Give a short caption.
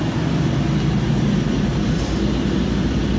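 KiHa 40-series diesel railcar heard from inside the passenger cabin.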